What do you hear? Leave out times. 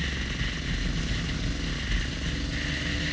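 Off-road motorcycle being ridden, heard from the bike itself.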